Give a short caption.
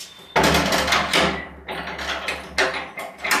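A flat's front door being pulled shut.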